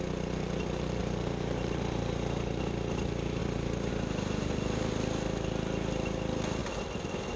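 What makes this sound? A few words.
kart engine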